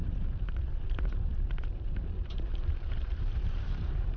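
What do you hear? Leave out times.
Wind buffeting the microphone while cycling, a steady low rumble.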